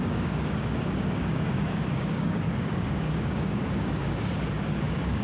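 Steady low mechanical rumble, like a running engine, continuous and unchanging.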